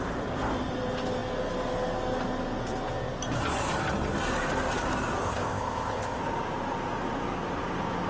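Steady hum inside a stationary E653-series express train car, with a few steady tones from its on-board equipment and air conditioning. About three and a half seconds in comes a short rushing clatter from the automatic sliding door between the vestibule and the seating area.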